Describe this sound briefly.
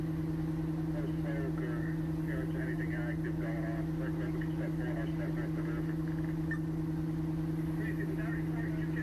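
Diesel engines of parked fire apparatus running steadily, a constant low hum and rumble.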